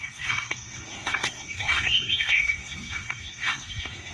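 Rural dusk ambience: insects trill steadily and high, with bird calls over them. A short warbling bird call about two seconds in is the loudest sound. Scattered short rustles and crackles of footsteps go through dry grass and brush.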